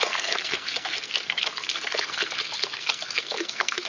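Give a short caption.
Water spilling from a bamboo water wheel and trickling and splashing steadily into a small pond.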